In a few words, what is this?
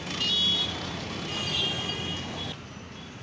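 vehicle horn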